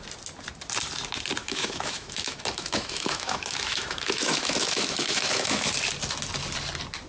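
Clear plastic shrink-wrap being torn and pulled off a small cardboard card box, crinkling and crackling, dying away near the end.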